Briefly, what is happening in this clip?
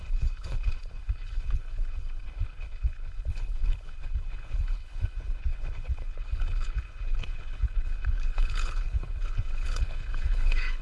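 Mountain bike descending a rough dirt trail: wind rumble on the action-camera microphone with a constant rattle and clatter of the bike and tyres over rocks and gravel.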